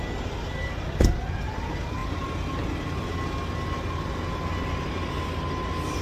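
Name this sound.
machinery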